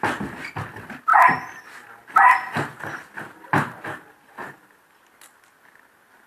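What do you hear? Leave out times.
American Quarter Horse's hooves knocking on the horse trailer's floor and wooden ramp as it steps out under a rider.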